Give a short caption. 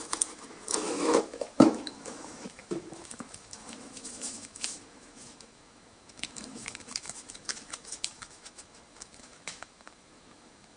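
Handling noise as a watch is lifted out of its presentation box and its paper hang tag is turned in the fingers: scattered clicks, light knocks and rustling.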